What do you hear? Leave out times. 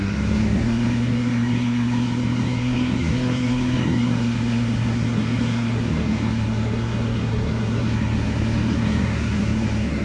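Off-road motorcycle engine running while riding.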